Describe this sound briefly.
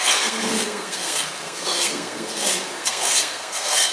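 Pastry brush bristles sweeping over the inside of a metal loaf pan, greasing it with butter.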